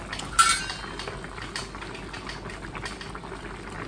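Chicken curry simmering in a stainless steel pan, faint bubbling with a wooden spoon stirring through it. About half a second in, one sharp metallic clink rings briefly, the pan's metal lid or rim being knocked.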